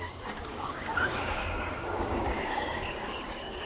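Electric 1/8-scale short-course RC truck on a 4S LiPo driving on a dirt track: a steady whir of its motor and tyres, a little louder about a second in.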